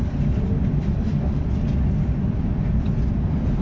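Sydney suburban electric train running, a steady low rumble of wheels and running gear on the track, with a few faint clicks.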